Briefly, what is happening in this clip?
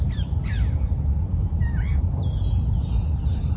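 A crow cawing.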